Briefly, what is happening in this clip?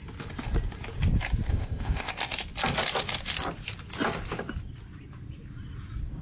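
Ground coffee tipped from a glass jar into a paper filter.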